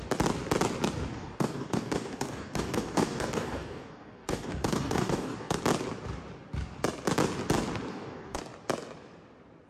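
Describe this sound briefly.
Pirotecnia Tomás aerial firework display.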